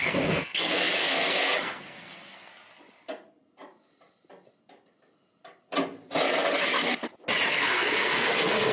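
Power tools cutting the steel body of a VW bay-window bus. A hand-held cutting tool runs for about two seconds and fades away, a few short clicks and brief buzzes follow, then loud cutting starts again. Near the end a reciprocating saw runs steadily, cutting through the ribbed floor pan.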